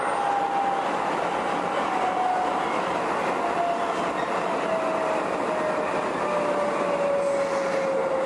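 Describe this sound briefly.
Keisei 3500-series train running.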